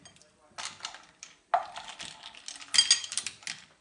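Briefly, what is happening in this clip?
Cooked cockle shells clinking and clattering as a wooden spoon scoops them from a frying pan into a ceramic bowl, in about six short bursts.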